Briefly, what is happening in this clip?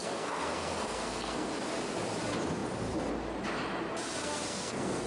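Automated stamping press line with transfer robots running.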